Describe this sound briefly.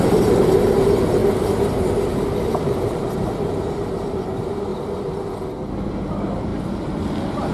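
SU46 diesel locomotive passing close along the platform.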